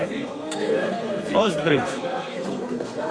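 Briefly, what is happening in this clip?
Several men talking at once: overlapping chatter in a room.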